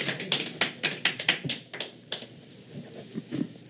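A quick, irregular run of light taps and clicks, about four or five a second, thinning out after about two seconds.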